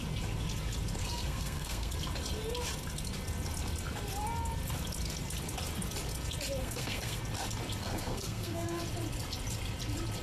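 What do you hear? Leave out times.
Water splashing and dripping as clothes are hand-washed: garments rinsed and shaken over a plastic tub of water and scrubbed on a wet concrete floor, with many scattered short splashes.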